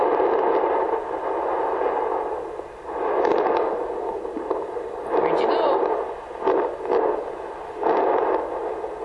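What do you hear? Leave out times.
Handheld fetal doppler's speaker giving a steady loud hiss of static as the probe is held and moved over a pregnant dog's belly in search of puppy heartbeats.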